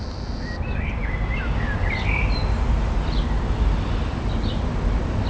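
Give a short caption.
Small birds chirping in short, quick calls over a steady low outdoor rumble.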